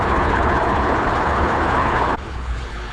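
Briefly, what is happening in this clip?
Heavy diesel engine noise of a loaded MAN beet truck pulling away.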